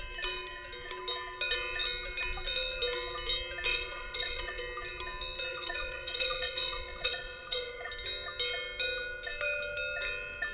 Alm, Kössen, Österreich - grazing cows
listening to the cows grazing on the alpine pasture - with their good sounding cowbells